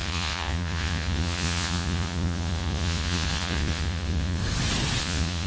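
Wind buffeting the microphone: a loud, steady low rumble, with several short hissing swells in the higher range.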